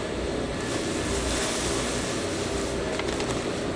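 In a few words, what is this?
factory machinery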